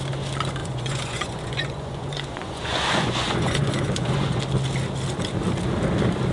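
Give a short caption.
Burning tinder bundle and thin split kindling crackling faintly with scattered small ticks as the fire catches.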